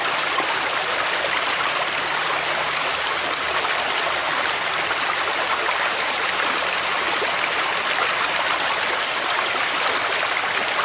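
Water running steadily along a narrow ditch, an even rushing and trickling flow.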